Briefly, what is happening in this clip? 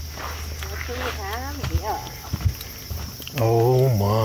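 Footsteps of a person walking at a steady pace along a sandy trail, a run of short soft steps.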